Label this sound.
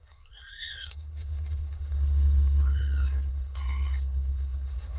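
kitten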